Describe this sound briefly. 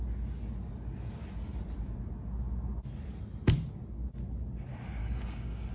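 Gloved hands handling a cardboard product box: soft rustling and scuffing of glove fabric on the box.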